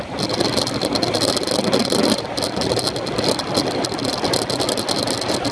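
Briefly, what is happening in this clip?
Steady wind and road noise picked up by a camera mounted on a road bicycle riding at speed, with rattling from the bike and mount over the road surface. A faint steady high tone runs underneath.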